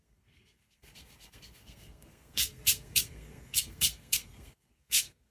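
Graphite pencil sketching on paper. Near silence for about the first second, then light rubbing, then a run of about seven short, quick pencil strokes in the second half.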